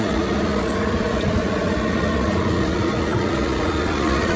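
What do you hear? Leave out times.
Steady hum from the powered-up electrical control cabinet of a Haas VF-0E CNC mill, a droning mix of several steady tones over a low rumble.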